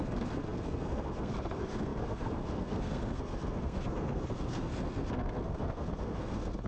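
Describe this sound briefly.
Enduro dirt bike engine running at low speed as the bike is ridden over rough ground, with frequent knocks and rattles and wind on the microphone.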